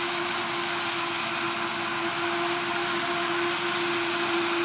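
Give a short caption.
Krone BiG X 700 self-propelled forage harvester chopping maize under load: a loud, steady machine drone with one constant hum running through it, mixed with a Fendt tractor running alongside as the chopped crop is blown into its trailer.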